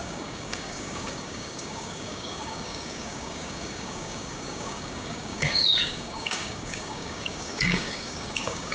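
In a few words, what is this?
insects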